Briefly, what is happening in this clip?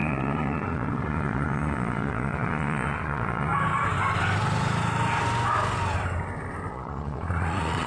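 Motorcycle engine of a tricycle running steadily under way, a low drone with a fast, even beat.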